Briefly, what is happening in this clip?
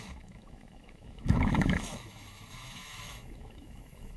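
A diver breathing underwater through a demand regulator.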